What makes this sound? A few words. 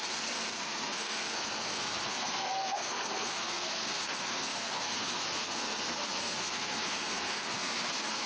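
pool water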